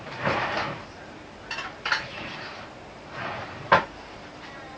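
Dishes and cutlery being handled on a kitchen counter: a brief rustle, a couple of light clicks, then one sharp clink about three and a half seconds in, the loudest sound.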